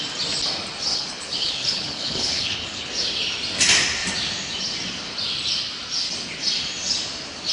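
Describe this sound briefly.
Small birds chirping constantly, many short high chirps in quick succession.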